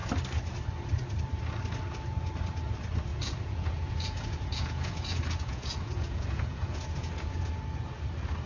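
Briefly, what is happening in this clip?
Low, steady rumble of a Boeing jetliner taxiing, heard from inside the flight deck. A faint steady whine runs underneath, with scattered light clicks and rattles.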